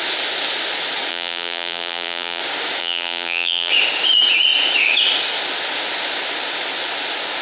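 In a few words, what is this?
bird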